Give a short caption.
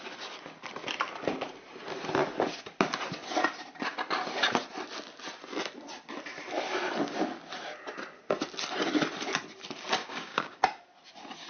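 Cardboard packaging being opened and handled by hand: flaps pulled open and an inner carton slid and pushed, giving irregular scrapes, rustles and soft knocks with no steady rhythm.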